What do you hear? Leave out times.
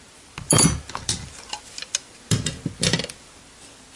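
Hand tools on a workbench: a few sharp metallic clicks and knocks as channel-lock pliers and a multi-tool are worked and set down.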